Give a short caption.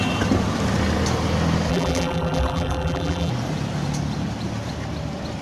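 Road traffic noise dominated by a large vehicle's engine running steadily.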